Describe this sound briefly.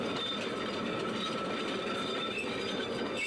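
Trieste–Opicina tram cars running close past on curved track: steel wheels rumbling and squealing on the rails.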